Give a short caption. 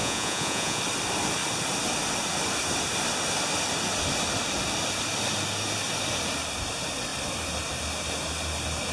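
Waterfall pouring steadily into its plunge pool, a constant loud rush of water, running full after rain.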